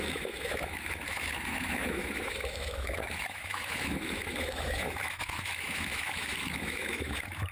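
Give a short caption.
Water rushing and splashing over a GoPro camera held underwater on a boat hook and dragged along beside a moving boat. The rush drops out briefly a few times.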